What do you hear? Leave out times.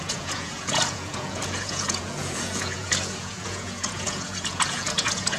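Water splashing and trickling in a plastic tub as hands scoop it over a baby monkey being bathed, in quick, irregular splashes.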